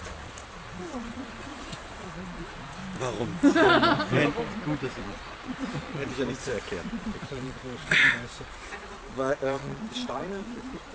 shamanistic chief of a "schwitzhütten" ceremony describes parts of the procedure
soundmap nrw: social ambiences/ listen to the people - in & outdoor nearfield recordings